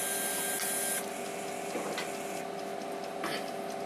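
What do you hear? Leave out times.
Emco Compact 5 CNC lathe's electric toolchanger turret indexing three tool positions.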